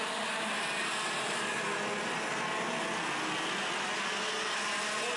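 Several 125cc two-stroke TaG racing kart engines buzzing at high revs as the karts race past, their pitches overlapping and wavering up and down.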